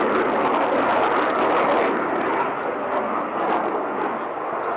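MiG-29 fighter jet in flight, its twin Klimov RD-33 turbofans heard from the ground as loud, dense, rushing jet noise. The noise eases slightly midway and swells again near the end.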